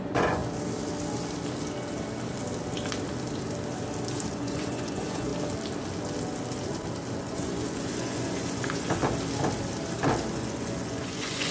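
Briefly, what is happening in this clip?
Breadcrumb-coated mullet fillets frying in hot oil in a nonstick skillet.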